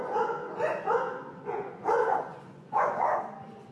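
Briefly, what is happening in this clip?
Many kennelled shelter dogs barking over and over, several at once, in sharp, short barks that keep coming with hardly a break.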